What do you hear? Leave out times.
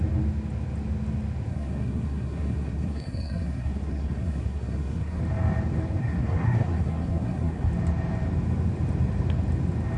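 Cummins ISL9 diesel engine of a 2011 NABI 416.15 transit bus running steadily as the bus rides, heard from on board.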